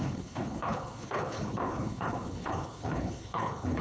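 Steady hammering, a little over two blows a second, heard inside the wooden hull of a boat under construction.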